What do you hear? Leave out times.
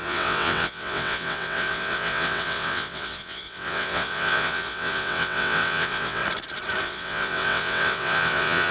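Radio-controlled crawler driving over rough ground, heard from on board: a wavering motor and gear whine over constant rattling and clattering of the chassis and tyres.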